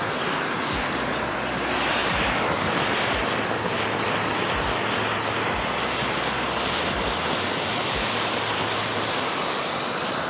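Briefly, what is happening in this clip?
Oxy-fuel cutting torch flame burning steadily on a large steel pipe, a continuous even hiss as it burns the pipe's coating off ahead of the cut.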